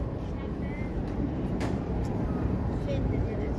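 Busy outdoor ambience: people talking in the background over a steady low rumble, with one sharp click about one and a half seconds in.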